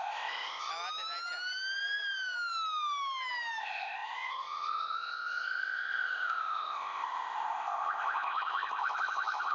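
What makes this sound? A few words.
siren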